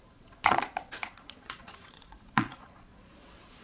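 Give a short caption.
Objects being handled on a tabletop, as a charging cable is pulled away from a mug and a phone. There is a run of light clicks and taps.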